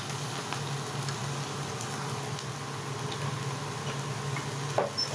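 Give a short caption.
Diced ham, hot dog, carrot and mushrooms frying in sauce in a nonstick pan, with a steady sizzle. A few light clicks and scrapes come from the wooden spatula against the pan.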